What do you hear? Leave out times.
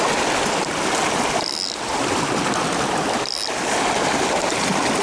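Small waves washing over rocks at the shoreline.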